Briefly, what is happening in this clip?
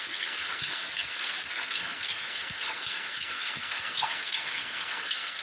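Power looms running, a dense, steady clatter of many quick mechanical strikes over a loud hiss.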